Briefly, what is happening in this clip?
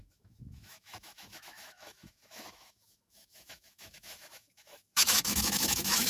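Sandpaper rubbing over a hand-made plaster cup holder, in repeated irregular scraping strokes.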